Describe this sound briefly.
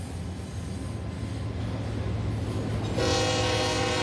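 Manifest freight train rolling past with a steady rumble.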